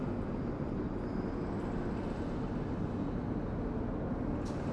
cathedrale notre dame, rouen
inside the cathedrale notre dame de rouen on a sunday afternoon